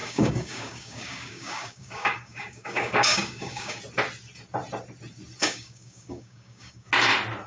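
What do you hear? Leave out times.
Wooden bed-frame parts knocking, clunking and scraping as they are handled and fitted together during assembly, in irregular strikes with pauses between.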